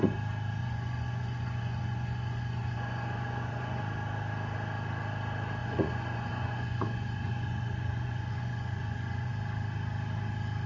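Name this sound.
machine hum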